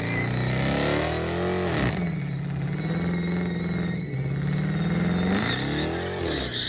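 Car engine running at a steady note and revved twice. Each rev climbs for about a second and drops back sharply: the first peaks near the middle, the second near the end. The sound cuts off suddenly at the very end.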